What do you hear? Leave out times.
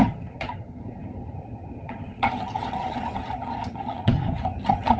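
Handling noise from a plastic pitcher of melted soap and its stirring stick: scattered light knocks and a soft rubbing or stirring sound.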